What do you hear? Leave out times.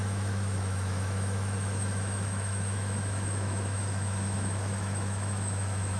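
Diesel engine of a GAME Equipment 95ATX four-wheel-drive tractor running steadily as it tows a pull-type earthmoving scraper, a deep even drone with a thin high whine above it.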